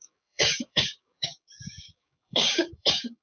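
A person coughing: a quick run of two or three coughs about half a second in, then two more coughs near the end.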